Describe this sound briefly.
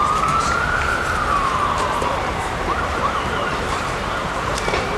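Emergency-vehicle siren wailing.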